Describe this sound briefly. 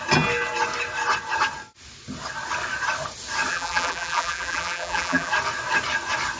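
Cooking in a wok: seasonings are added and a wooden spatula stirs and scrapes through soy sauce, with knocks and clatter against the pan.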